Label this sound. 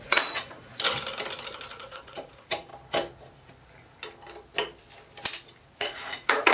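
metal parts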